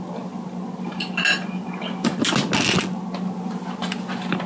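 Metal cutlery clinking and scraping against a dinner plate: a sharp clink about a second in, then a quick cluster of clinks and rattles around two and a half seconds in.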